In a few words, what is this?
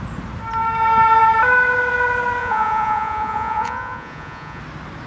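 siren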